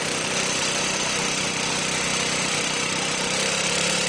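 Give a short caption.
Small petrol engine running steadily.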